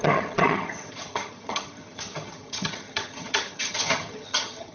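Three loud, quick knocks on a front door, then a series of softer footsteps walking up to it.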